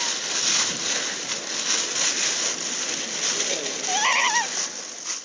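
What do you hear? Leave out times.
Outdoor ambience around a rhesus macaque troop.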